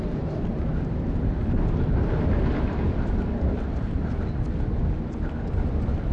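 Outdoor city street noise: a steady low rumble of traffic, with wind buffeting the microphone.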